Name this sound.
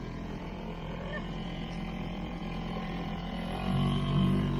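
outboard motor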